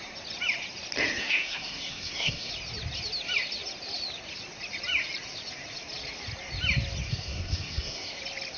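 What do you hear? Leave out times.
Birds chirping and calling, many short notes scattered throughout, over quiet open-air ambience with a few brief low rumbles on the microphone.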